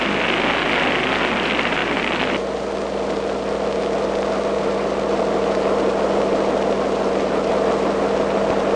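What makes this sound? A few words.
helicopter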